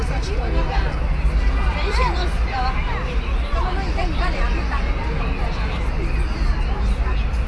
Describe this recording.
Walking into the park entrance, Binaural recording, Zoom H6+ Soundman OKM II